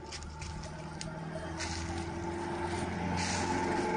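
A motor vehicle's engine running steadily and growing louder as it approaches.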